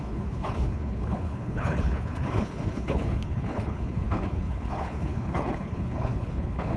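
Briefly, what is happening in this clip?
Kanto Railway KiHa 2400 diesel railcar running, heard from inside the car: a steady low rumble of engine and wheels, with frequent sharp clicks and knocks of the wheels over rail joints.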